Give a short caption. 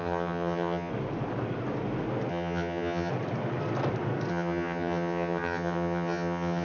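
Steady rushing noise, like wind or running water, with muffled voices under it.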